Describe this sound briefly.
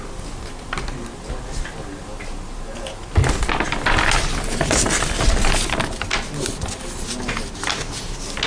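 A large sheet of paper rustling and crinkling as it is handled and moved about, with many sharp crackles that come in louder spells.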